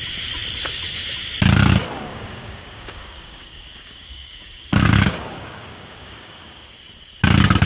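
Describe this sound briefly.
A 500-gram aerial repeater cake with strobe effects firing. A rising hiss.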